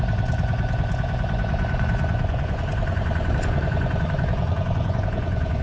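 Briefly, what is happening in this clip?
A boat engine running steadily at a constant speed, a continuous drone.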